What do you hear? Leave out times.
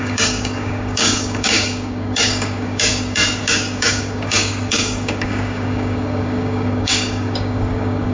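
Rotary switch knobs on an analogue oscilloscope being turned, clicking through their detents: single clicks and quick irregular runs of several, over a steady low hum.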